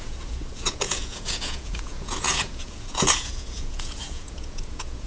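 Rough-out carving knife with a clip-point blade slicing chips off a block of wood: several separate short, scratchy cuts, one stroke at a time. The blade is cutting well.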